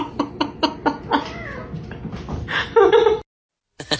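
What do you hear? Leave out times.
Domestic cat giving a quick run of short meows.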